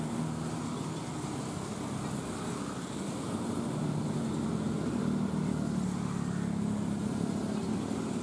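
Dense road traffic on a wet road: motorcycles, cars and buses running past with a steady low engine drone and tyre hiss, growing a little louder about three and a half seconds in.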